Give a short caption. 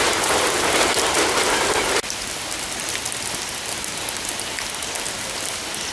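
Heavy rain falling on open floodwater, a dense patter of drops striking the water surface.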